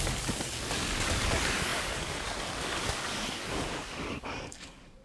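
The tail of a film explosion in sand: a dense rushing wash of noise with scattered small impacts of falling sand and debris, fading over about five seconds.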